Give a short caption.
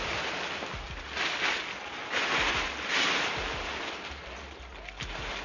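Wet plastic tarp being dragged and bunched up, rustling and swishing in several louder surges.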